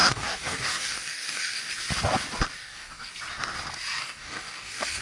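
Clothing and gear rustling and scraping against rock as a caver squeezes through a narrow crevice, with a few short knocks.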